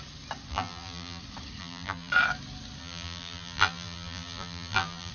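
Ground sausage sizzling as it browns in a Lodge cast-iron skillet, while a metal spatula scrapes and knocks against the pan in short, sharp strokes at uneven intervals.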